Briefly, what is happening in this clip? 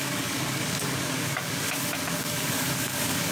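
A steady low mechanical drone, with many short sharp crackles scattered over it.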